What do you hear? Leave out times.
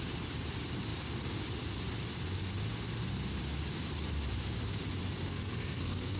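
Muddy floodwater of a swollen river pouring over a rock ledge and churning through rapids: a loud, steady rush of water.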